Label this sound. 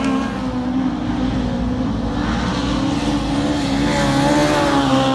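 race car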